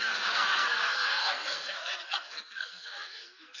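Audience laughing at a punchline, many voices together, strongest over the first two seconds and then dying away.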